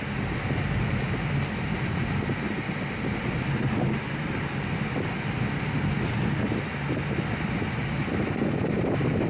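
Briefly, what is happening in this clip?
Steady road and engine noise inside the cabin of a car driving along a highway, swelling a little now and then.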